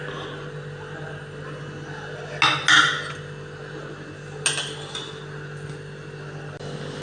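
Steel dishes clinking: two sharp clinks close together about two and a half seconds in, the loudest, and a lighter one near five seconds, over a steady low hum.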